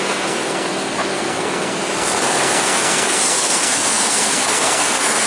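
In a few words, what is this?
car wash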